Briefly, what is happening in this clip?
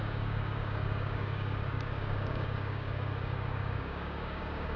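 Honda Click i scooter's small single-cylinder engine running steadily while riding.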